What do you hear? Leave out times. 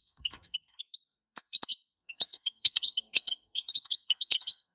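European goldfinch twittering in fast, dense runs of chirps and trills: the 'betbeta' chatter that goldfinch keepers play to rouse a male to sing. A few low thumps sound at intervals.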